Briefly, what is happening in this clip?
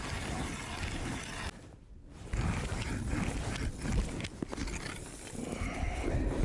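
Hand ice auger being cranked, its cutting blades scraping and grinding through the ice as a hole is drilled.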